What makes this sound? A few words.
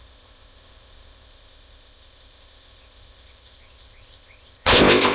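rifle shot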